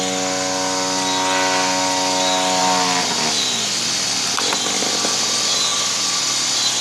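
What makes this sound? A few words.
model airplane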